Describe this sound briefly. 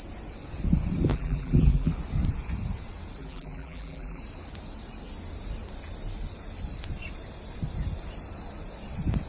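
Insects shrilling in a steady, high-pitched chorus without a break. A few low bumps come and go.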